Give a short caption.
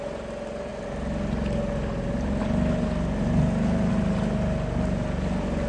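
A small work boat's motor running steadily on the water.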